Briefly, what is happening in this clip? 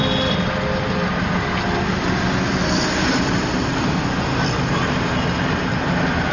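Steady road noise from inside a moving vehicle: a low engine hum under rushing air and traffic noise.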